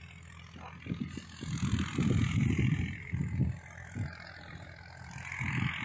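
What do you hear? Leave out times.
Water running out of siphon pipes from an irrigation channel onto sandy field beds, a soft steady hiss, over a steady low mechanical hum.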